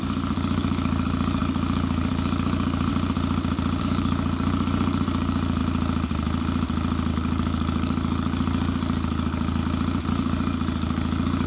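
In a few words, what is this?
motorcycle engine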